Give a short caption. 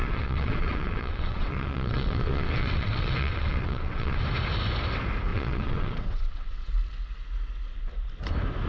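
Steady, loud wind buffeting an action camera's microphone just above choppy sea, mixed with water washing around the board.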